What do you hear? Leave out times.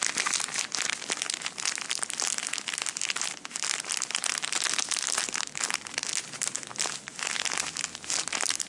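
Plastic packaging crinkled and scrunched by hand.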